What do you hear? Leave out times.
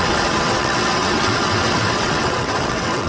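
A long run of firecrackers going off on the ground, the rapid bangs so dense that they merge into a continuous loud crackling roar.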